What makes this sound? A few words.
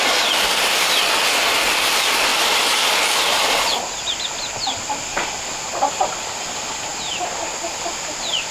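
chicken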